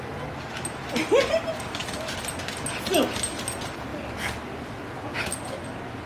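Small shaggy dog whining softly, two short whines about two seconds apart.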